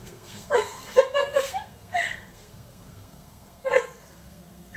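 A woman giggling in a quick run of short, hiccupping bursts about a second in, with a further brief laugh or vocal burst near four seconds.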